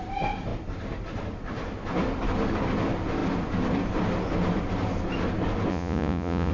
Summerseat Railway Tunnel - Interior of Steam Train
Interior of an East Lancashire Railway Steam Train as it passes through a tunnel shortly after leaving Summerseat Station.
United Kingdom, European Union, 12 June 2010